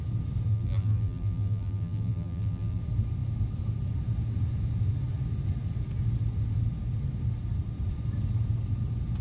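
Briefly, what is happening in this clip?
Airliner cabin noise on final approach with flaps down: a steady low rumble of engines and airflow heard from inside the cabin, with a thin, constant high whine over it.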